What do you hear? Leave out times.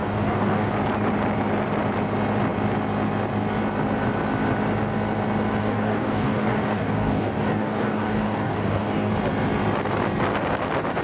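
Yamaha Rhino side-by-side's engine running steadily at speed on a gravel road, a constant drone with wind on the microphone.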